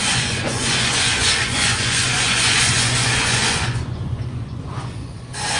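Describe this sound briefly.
Soldering iron sizzling on the flux of wire joints in a small relay circuit.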